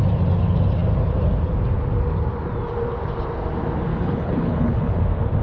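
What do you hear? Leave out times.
A steady engine drone made of several low hum tones that holds through.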